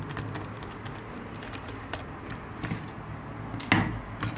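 Screwdriver working a screw out of a laser printer fuser unit's frame: a run of small light clicks, with one louder knock about three and a half seconds in.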